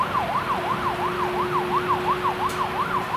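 Emergency vehicle siren in fast yelp mode, its pitch sweeping up and down about three times a second, heard at a distance over traffic. A steady low tone runs underneath and stops shortly before the end.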